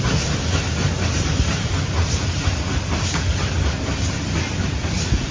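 Vintage railway carriage running along the line, heard through its open doorway: a steady rumble of wheels on the rails with faint, irregular clicks from the track.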